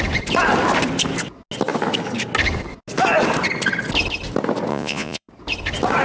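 Tennis rally on a hard court: a ball struck back and forth by rackets, sharp hits a second or so apart, with shoes squeaking on the court. The sound drops out briefly a few times.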